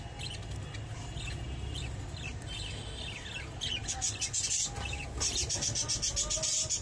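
Caged birds chirping: faint short chirps at first, then from about halfway a loud, rapid run of high, sharp chirps, about eight to ten a second. A steady low hum runs underneath.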